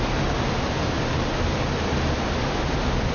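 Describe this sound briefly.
Steady rain falling, an even hiss with no thunder.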